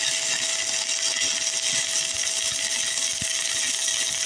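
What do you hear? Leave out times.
Stick welding arc on steel from the ArcCaptain TIG 200 running a 6013 electrode, DC electrode positive.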